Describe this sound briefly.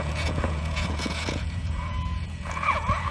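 Traxxas Summit electric RC rock crawler climbing over rocks. Its motor and gearbox whine rising and falling with the throttle, and its tyres and chassis knock and scrabble against the stone.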